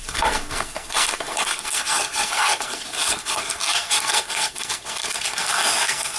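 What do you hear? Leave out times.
Cardboard Topps Gypsy Queen blaster box being torn open and its wrapped packs handled: irregular tearing and crinkling.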